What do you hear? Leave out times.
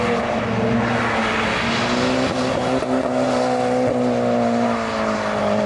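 Mitsubishi Lancer Evolution rally car's turbocharged four-cylinder engine revving up and down hard as the car slides around a cone course.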